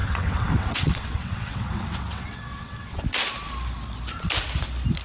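A stick striking a tree trunk: three sharp cracks, about a second in, just past three seconds and at about four and a half seconds.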